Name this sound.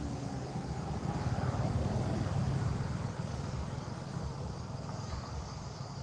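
ambient rumble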